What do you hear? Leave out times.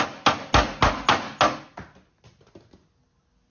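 A ball-peen hammer strikes the inside of a bare sheet-metal tank shell to shape it by hand. The blows come in quick bursts of two to seven, about twenty in all, and each rings briefly.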